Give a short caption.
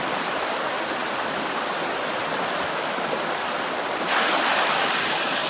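Shallow mountain stream rushing and splashing over smooth rock slabs in a steady wash of water noise.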